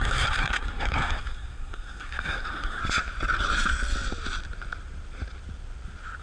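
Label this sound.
snowboard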